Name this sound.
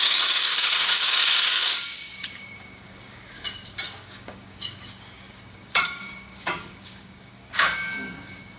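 impact wrench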